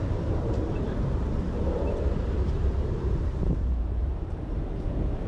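Steady low rumble of wind and road noise picked up from a moving bicycle, with a brief knock just before the middle.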